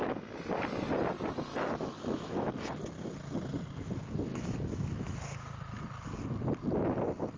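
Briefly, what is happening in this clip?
Dirt bike engine running and revving in surges, with wind buffeting the microphone.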